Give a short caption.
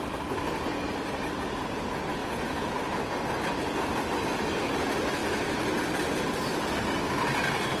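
Freight cars rolling past close by: a loud, steady rumble of steel wheels on rail.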